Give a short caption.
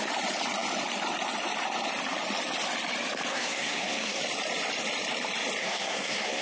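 Steady rush of running water.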